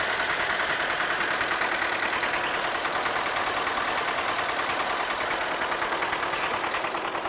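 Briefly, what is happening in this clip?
MTZ-80 tractor's D-240 four-cylinder diesel idling, running again after its fuel injection pump was rebuilt.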